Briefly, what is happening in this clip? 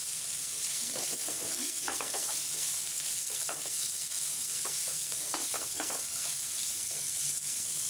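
Chopped onion, ginger, garlic and green chillies sizzling in a little oil in a non-stick frying pan.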